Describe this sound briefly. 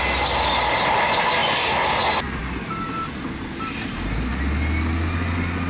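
Heavy earthmoving machinery working stone.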